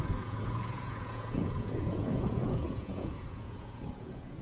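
Car engine and tyre noise heard from inside the moving car, a steady low hum that swells in the middle and grows quieter from about three seconds in.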